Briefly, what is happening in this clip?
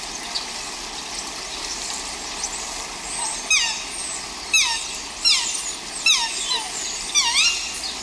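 Swans calling: sharp, high squealing calls, each falling quickly in pitch.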